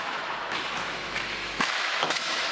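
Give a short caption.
Ice hockey practice sounds: several sharp knocks and slaps at uneven intervals, from pucks, sticks and goalie pads striking, over the hiss of skate blades scraping the ice.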